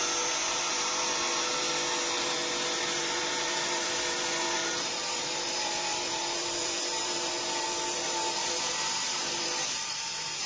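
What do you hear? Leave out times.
Motor-driven 150 mm stone-cutting disc sawing through a fossilized giant clam shell block: a steady grinding whine over the motor's hum.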